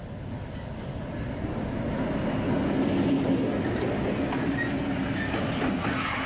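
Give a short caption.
EMD G16 diesel-electric locomotive, with a two-stroke V16 diesel engine, passing slowly at close range.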